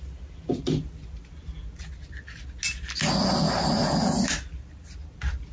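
Handheld butane torch clicked alight, its flame hissing steadily for about a second and a half over the wet acrylic paint before it is shut off with a click.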